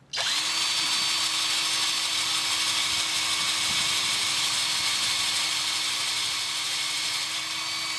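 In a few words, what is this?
drill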